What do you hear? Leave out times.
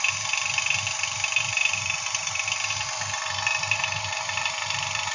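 Electric rotary vacuum pump running steadily with a fast flutter, pulling a vacuum on a refrigerator's refrigerant circuit before it is charged with Freon.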